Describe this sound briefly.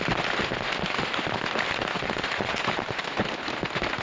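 Steady rain falling through forest, with many close drops heard as separate sharp ticks.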